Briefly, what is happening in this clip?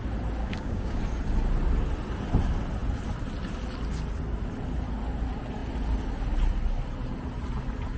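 Road traffic on a busy city street: cars and city buses driving past, a steady low rumble of engines.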